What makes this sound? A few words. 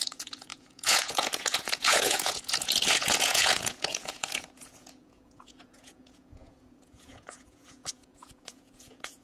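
foil wrapper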